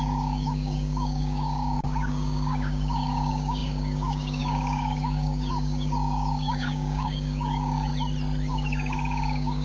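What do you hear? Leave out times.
Outdoor wildlife chorus.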